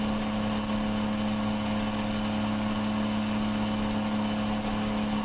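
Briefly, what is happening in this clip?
Yamaha MT-09 Tracer's three-cylinder engine through an Akrapovič exhaust, running at a steady cruise.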